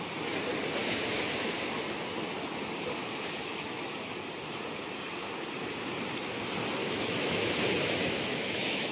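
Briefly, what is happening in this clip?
Sea surf.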